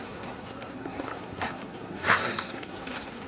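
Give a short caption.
Stray dogs lapping and chewing wet rice soaked in chicken broth and milk from a tray: a run of small wet clicks and slurps.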